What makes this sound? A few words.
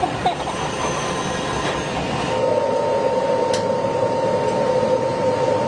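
motor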